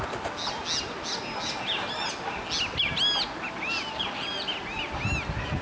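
Small birds chirping in a quick series of short, arching high chirps, with a thump at the start and another about three seconds in.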